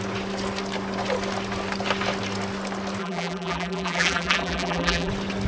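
Live buck crabs scrabbling in a plastic drum: irregular clicks and scratches of legs and claws against the plastic, a few of them sharper about three and a half to four and a half seconds in. Under it runs a steady motor hum.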